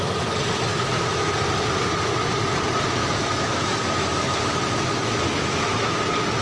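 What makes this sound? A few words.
combine harvester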